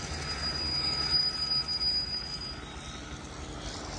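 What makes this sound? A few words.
engine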